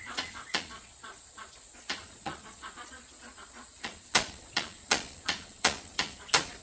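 Repeated sharp strikes of a tool on wood: a few spaced blows at first, then a steady run of about two to three blows a second from about three and a half seconds in.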